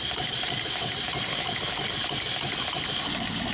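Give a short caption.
Stuart James Coombes model vertical steam engine running on live steam: a fast, even clatter of its valve gear and exhaust beats over a steady hiss of steam.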